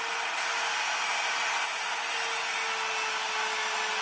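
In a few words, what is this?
router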